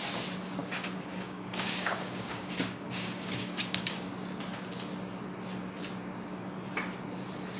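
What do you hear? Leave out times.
Bristol board rustling and sliding as it is folded in half and the crease is smoothed down by hand, in soft, scattered rustles. A faint steady hum lies underneath.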